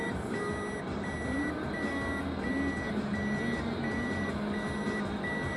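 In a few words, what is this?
reversing alarm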